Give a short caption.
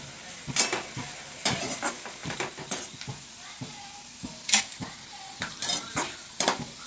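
Metal slotted spoon stirring slivered almonds frying in ghee in a metal kadhai: irregular scraping clinks and knocks of the spoon against the pan over a faint sizzle.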